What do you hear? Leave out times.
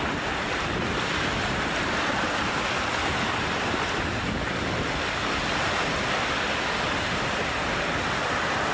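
Small waves of choppy bay water washing and foaming over a pebble and rock shoreline.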